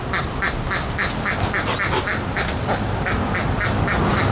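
Ducks quacking in a fast, even run of about three to four quacks a second.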